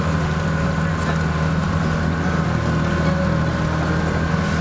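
Small boat's outboard motor running steadily underway at constant speed.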